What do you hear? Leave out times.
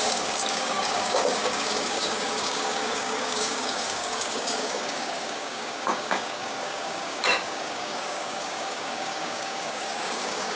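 Egg fried rice being stir-fried in a wok over a gas wok burner.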